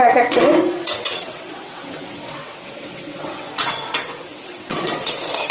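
Steel spatula scraping and clinking against a steel frying pan in short separate strokes as pakoras are turned in hot oil, with the oil sizzling faintly underneath.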